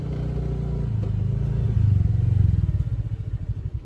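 Automatic motor scooter riding up and pulling to a stop, its engine growing louder toward the middle, then easing off near the end.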